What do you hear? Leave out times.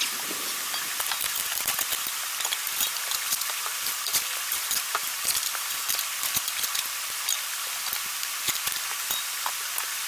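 Digging in rocky ground with a pick mattock and shovel: steady crunching and scraping of gravel and stones, with scattered clinks of stone on stone and a few heavier knocks.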